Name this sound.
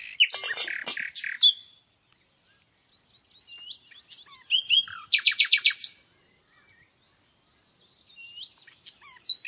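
bird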